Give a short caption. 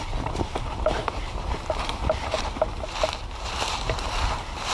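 Footsteps on a dirt bush track, with dry leaves and twigs crackling underfoot in many short, irregular clicks.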